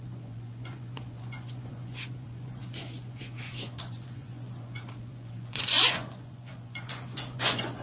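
Nylon cable tie ratcheting as it is pulled tight around a phone wire: one short zipping rasp about five and a half seconds in, then a few sharp clicks near the end.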